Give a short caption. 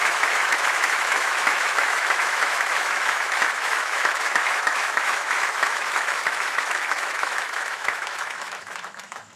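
Crowd applauding: dense clapping that starts at once, holds steady.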